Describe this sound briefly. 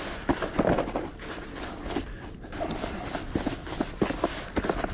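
Hands mixing damp fishing groundbait in a bowl after sparkling water has been added.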